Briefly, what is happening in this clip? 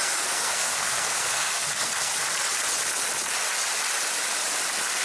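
Steady rushing hiss of a downhill ski run: skis sliding on packed snow, with wind rushing over the microphone.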